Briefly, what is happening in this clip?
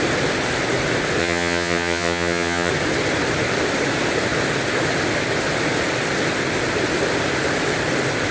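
Steady rushing of a river flowing nearby.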